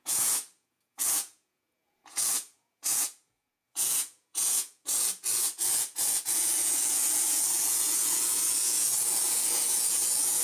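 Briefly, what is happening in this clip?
Kärcher handheld steam cleaner spitting steam from its nozzle in about a dozen short spurts that come faster and faster.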